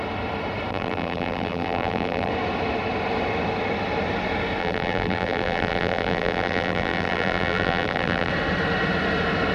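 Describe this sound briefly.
CFR class 060-EA1 electric locomotive hauling a passenger train in at low speed, its steady electric whine and the rumble of the train growing louder as it draws near and passes close by.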